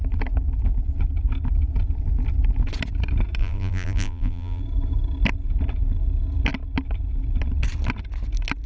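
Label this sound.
wind noise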